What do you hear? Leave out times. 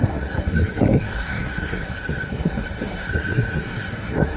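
Twin-engine jet airliner on final approach: a steady high engine whine throughout, under heavy gusty wind buffeting on the microphone.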